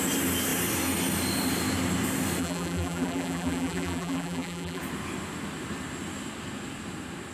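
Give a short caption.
DB class 612 diesel multiple unit running past, its diesel engines giving a steady low drone over the rolling noise of the wheels. The sound fades as the train draws away.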